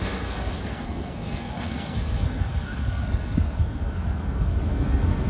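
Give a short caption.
Airbus A350-900 jetliner landing, its Rolls-Royce Trent XWB turbofans making a broad roar.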